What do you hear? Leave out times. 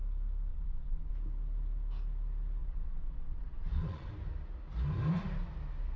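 Volkswagen Jetta wagon's VR6 engine running as the car is reversed into a garage, a steady low idle broken by several short throttle blips whose pitch rises and falls.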